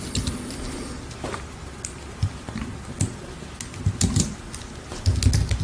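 A few faint, separate keystrokes on a computer keyboard: sparse typing with pauses between the taps.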